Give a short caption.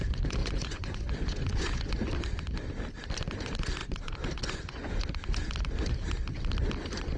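Specialized Demo 8 downhill mountain bike descending a rocky dirt trail, heard from a camera mounted on the bike or rider: tyres rolling over dirt and rock with rapid clicks and knocks from the bike rattling over the bumps, and a low rush of wind on the microphone.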